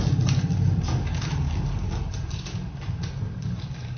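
Light, irregular clicking and tapping from a yellow red-fronted kakariki pecking and nibbling at its food, several clicks a second, over a low steady hum.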